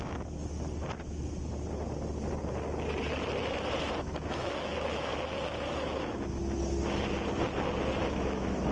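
Motorboat engine running steadily, with wind buffeting the microphone and water rushing and splashing along the hull.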